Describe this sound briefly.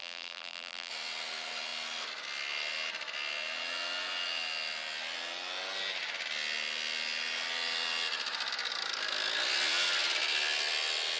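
Piaggio Typhoon scooter's two-stroke engine revving up and down as it is ridden hard.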